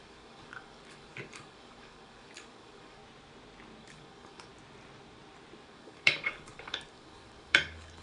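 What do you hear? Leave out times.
A spoon knocking and scraping against a glass dish as food is scooped up, in a few sharp clinks.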